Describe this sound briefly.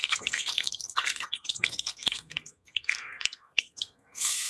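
Black cumin seeds and dried red chillies crackling and sizzling in hot mustard oil in a steel wok, with many sharp pops.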